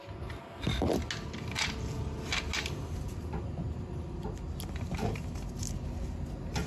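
Refrigerator's power plug and cord handled and pushed into an outlet: a few sharp clicks and knocks, the loudest about a second in, over a low steady hum.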